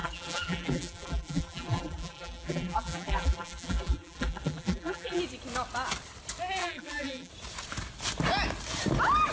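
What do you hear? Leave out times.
A horse moving and bucking on a dirt paddock, with hoof thuds and people's voices.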